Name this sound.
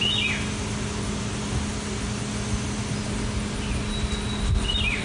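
bird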